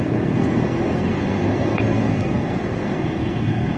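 A cricket bat striking the ball once, a sharp crack with a short ring about two seconds in, over a steady low outdoor rumble.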